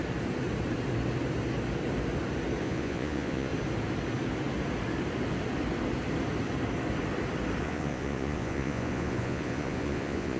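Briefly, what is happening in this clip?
SEPTA Silverliner IV electric railcar standing with its onboard equipment running as a steady hum and rush.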